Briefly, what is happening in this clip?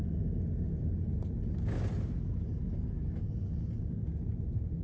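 Cabin noise inside an Airbus A330-300 on final approach and landing: a steady low rumble of engines and airflow.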